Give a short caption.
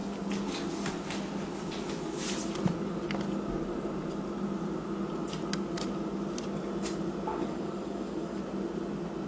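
Steady low hum throughout, with a few light clicks and soft knocks scattered over it.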